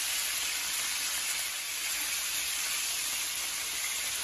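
Beef tenderloin steaks searing on high heat in a cast-iron skillet, sizzling steadily in olive oil and ghee.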